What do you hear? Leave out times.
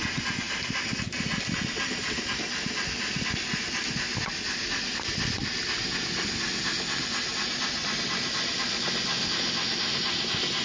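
N-scale model steam locomotive and passenger cars running along the track, a steady hiss that grows louder as the train comes closer, with a few sharp clicks.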